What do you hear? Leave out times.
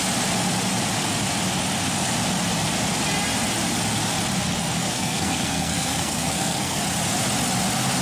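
Modified pulling tractor's several supercharged V8 engines running, a loud, steady engine drone with no letup.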